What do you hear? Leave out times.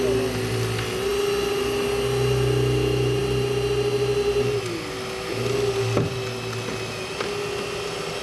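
Battery-powered hydraulic rescue cutters cutting through a car's roof pillars and roof.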